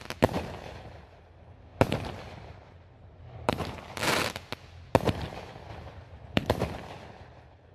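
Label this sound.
fireworks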